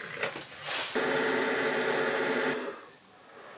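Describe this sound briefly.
Abrasive sanding mesh rubbing against a turned wooden piece spinning on an Axminster AW355 wood lathe. It comes in two loud spells with a short break between them.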